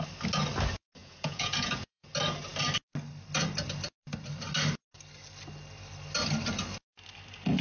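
Drink cans and small milk cartons being set down and slid onto the metal wire shelves of a mini fridge: a string of light clinks and knocks, roughly one a second, broken by a few moments of dead silence.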